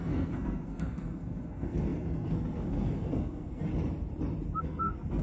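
Inside a moving car: a steady low rumble of engine and tyres on the road. Two short high beeps sound about four and a half seconds in.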